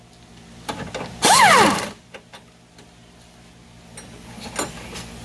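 A short burst from an air impact wrench on a 10 mm bolt of the upper radiator support brace, about one and a half seconds in: a brief whine that rises and then falls away, with an airy hiss. Faint clicks and light metal tapping come before and after it.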